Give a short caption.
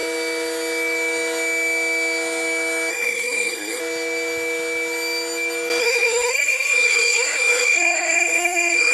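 Two battery-powered inflatable-boat pumps, a Bravo BST 800 and a Bravo BTP 12 Digital, running together on their first (turbine) stage with a steady whine as they fill the boat's tubes.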